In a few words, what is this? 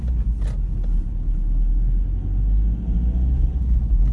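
car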